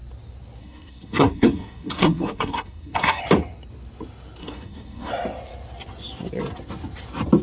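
Sharp metallic knocks and rattles come in clusters as metal parts are worked by hand inside a car door, loosening the old, broken window regulator. The busiest stretch runs from about one to three seconds in, with a few more knocks near the end.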